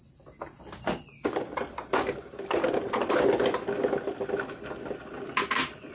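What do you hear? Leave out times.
Large hard-plastic toy jeep being handled and turned over on a tabletop among plastic toy guns.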